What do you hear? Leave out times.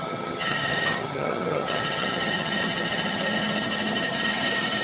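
Excimer laser firing during LASIK corneal ablation: a loud hiss with steady tones in three runs separated by brief pauses.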